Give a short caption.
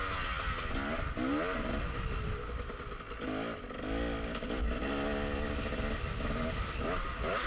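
Enduro dirt bike engine revving up and down with the throttle on a tight woodland trail, with knocks and clatter from the bike over bumps.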